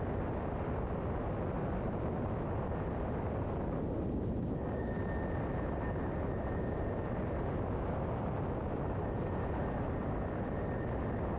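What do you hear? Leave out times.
Steady rushing wind on an action camera's microphone mounted on a windsurf rig sailing on a hydrofoil.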